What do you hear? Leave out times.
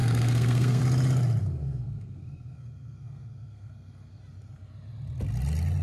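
Pickup truck engine revving hard.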